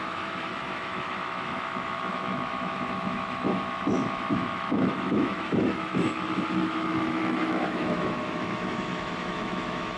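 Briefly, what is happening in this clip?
Label rewinding machine running, its label web feeding over the rollers onto the rewind shafts.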